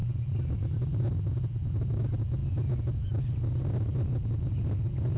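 Loud, steady low rumble picked up by an outdoor nest-cam microphone.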